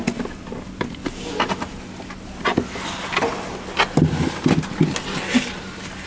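Eurasian beavers shuffling about in straw and wood-chip bedding: irregular rustling, scratching and sharp knocks, the loudest knocks about four seconds in, over a faint steady low hum.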